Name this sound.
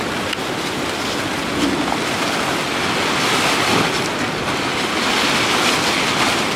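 rustling foliage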